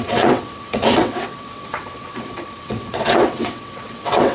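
Kitchen knife cutting an onion into wedges on a cutting board: four separate chopping strokes, knocking on the board at uneven intervals about a second or two apart.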